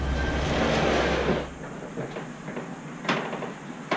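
A door being opened: handling noise with a low hum that stops a little under two seconds in, then a single sharp click about three seconds in.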